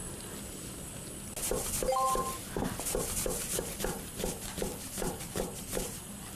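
Knife chopping onion on a wooden cutting board: an even run of sharp knocks, about two and a half a second, stopping near the end. Just before the chopping starts there is a short ringing clink of glass or metal.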